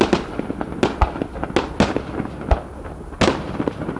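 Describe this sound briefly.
Fireworks display.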